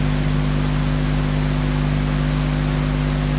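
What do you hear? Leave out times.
Steady electrical mains hum with an even hiss from the microphone and sound system, unchanging throughout.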